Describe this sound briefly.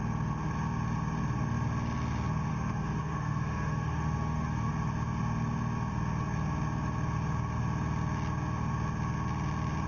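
Single-engine Cessna's piston engine and propeller running steadily at takeoff power, heard from inside the cockpit, through the takeoff roll on grass and the climb-out.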